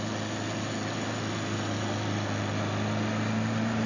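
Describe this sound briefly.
Land Rover engines working hard in first gear low range, pulling against a tractor's drawbar load, with the wheels spinning in loose sand at the limit of traction. The engine note holds steady.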